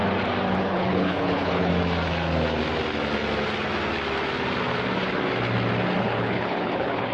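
Loud, steady engine-like noise with a low hum that shifts in pitch every second or so.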